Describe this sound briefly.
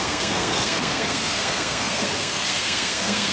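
Wraparound case packer and its conveyor line running.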